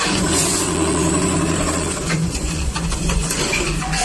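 Automatic sleeve placket sewing machine with a Brother 7300 sewing head running at speed, a steady mechanical hum that shifts a little about halfway through.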